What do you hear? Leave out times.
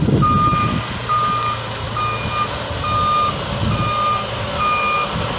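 International DT530 turbo diesel engine of a bucket truck running.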